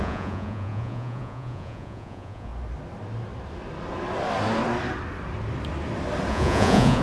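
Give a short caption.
Road traffic on a city street: cars passing one after another, each a rush of engine and tyre noise that swells and fades.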